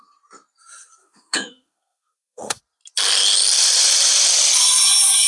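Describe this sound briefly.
A few light clicks and knocks of metal being handled.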